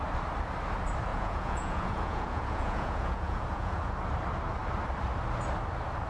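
Steady hiss and rumble of an industrial tank steam locomotive standing in steam, with a few faint high bird chirps.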